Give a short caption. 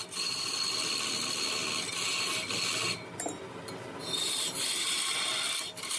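Wood being rasped by hand: repeated scraping strokes making a high hiss, with a few short pauses.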